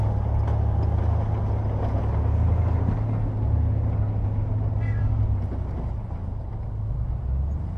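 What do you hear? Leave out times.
Diesel engines of heavy earthmoving machinery running as they work: a deep, continuous rumble whose level rises and falls.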